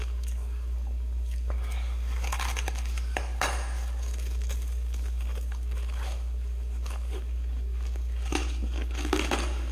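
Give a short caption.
Freezer frost ice being bitten and chewed.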